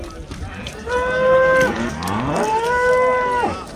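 Cattle mooing: two long calls of about a second each, the second one sliding up in pitch as it begins.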